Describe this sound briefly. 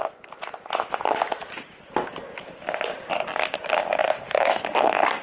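Clear plastic tub of sandwich filling having its lid and seal worked off by hand: irregular plastic crinkling, crackling and clicks, with brief pauses part-way through.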